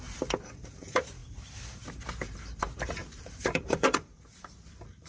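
Scattered clicks and knocks of gloved hands fitting the fuel filter's mounting clamp onto a BMW 730d's fuel filter, with a quick cluster of louder knocks about four seconds in.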